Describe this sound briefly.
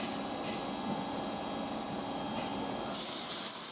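Odakyu commuter electric train rolling along the platform: a steady run of wheel and motor noise.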